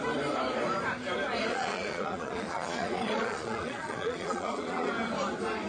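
Many people talking at once, a steady hubbub of overlapping conversations with no single voice standing out.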